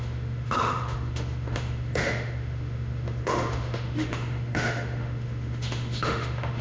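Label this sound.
pickleball paddle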